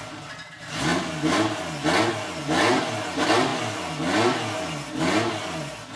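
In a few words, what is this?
car engine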